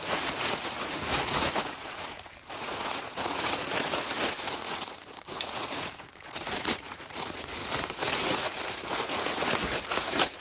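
Clear plastic bags of Beyblade tops and a bubble-wrap mailer crinkling continuously as they are handled and pulled apart, with a few brief pauses.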